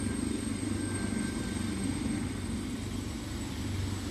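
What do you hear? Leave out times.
Helicopter running on the ground with its rotors turning.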